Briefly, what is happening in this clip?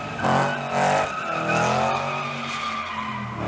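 BMW Z3 drifting.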